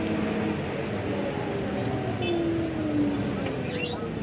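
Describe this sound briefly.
Hino RG bus's diesel engine running on the road, heard from inside the cabin, its pitch rising and falling several times as it changes speed, over a steady rumble of road noise.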